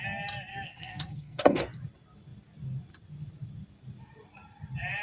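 An animal bleating twice: a short wavering call at the start and a longer one near the end. Two sharp knocks fall between the calls.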